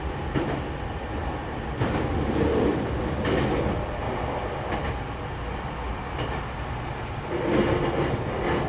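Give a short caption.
Hankyu 3300 series eight-car electric train running at speed, heard from inside the leading car: a continuous rumble of wheels and motors with a steady whine.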